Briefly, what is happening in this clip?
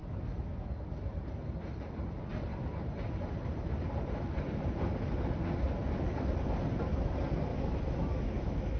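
Work train of a locomotive towing retired Budd R32 subway cars approaching and passing on elevated track.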